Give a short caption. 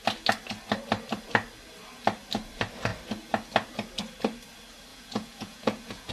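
Boiled beans being mashed by hand in a bowl.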